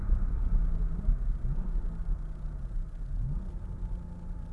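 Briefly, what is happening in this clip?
Car engine at speed on a track, heard from inside the cabin, pulling up through the revs.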